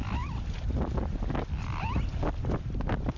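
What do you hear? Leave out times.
Strong wind buffeting the microphone over choppy sea.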